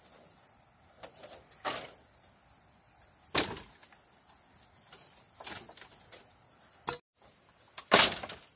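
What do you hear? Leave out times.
Dry bamboo slats and poles knocking and clattering as they are handled, in scattered separate knocks.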